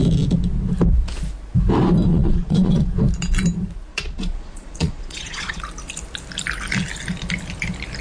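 A few low thumps and sharp knocks of kitchen handling, then from about five and a half seconds in, water running and spattering from a kitchen tap.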